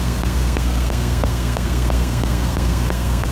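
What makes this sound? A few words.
electrical hum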